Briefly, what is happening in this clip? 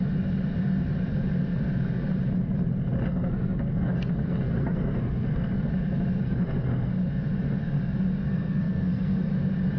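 Dirt track race car engines running continuously at racing speed, a loud steady drone that rises and falls slightly.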